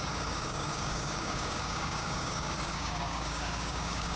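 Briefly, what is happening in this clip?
MAN 18.220LF single-deck bus under way, heard from a seat inside: its diesel engine running with drivetrain and road noise.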